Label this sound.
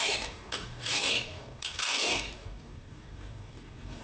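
spatula scraping pan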